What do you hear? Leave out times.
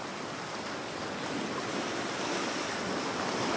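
Ocean surf.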